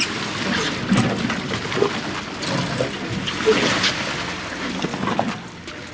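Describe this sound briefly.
Water splashing and sloshing as a hooked tuna thrashes at the surface beside the boat.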